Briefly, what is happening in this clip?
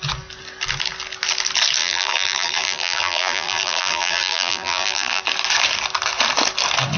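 Trading-card pack wrappers crinkling and tearing as hockey card packs are opened and the cards handled.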